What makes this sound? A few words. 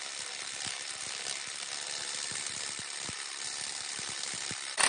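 power tool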